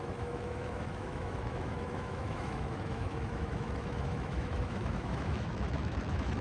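Wind rush and tyre and road noise at highway speed, caught by a phone held out the window of a moving pickup. Under it runs a steady engine drone that fades out about five seconds in. The sound cuts off suddenly near the end.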